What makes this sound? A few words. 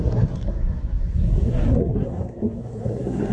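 microphone handling noise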